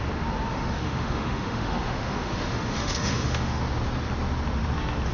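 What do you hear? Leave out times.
Cars driving past on a cobblestone street.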